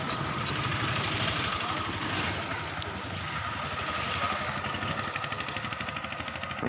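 A motorcycle engine running at idle, with a short thump near the end.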